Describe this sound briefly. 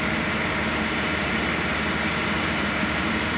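Caterpillar 3208 V8 diesel of a crane truck running steadily.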